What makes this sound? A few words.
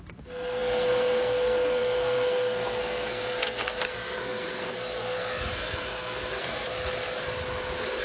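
vacuum cleaner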